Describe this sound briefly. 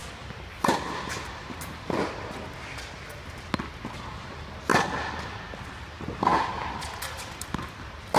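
Tennis balls struck back and forth with rackets in a baseline rally on an indoor hard court, with ball bounces between the hits.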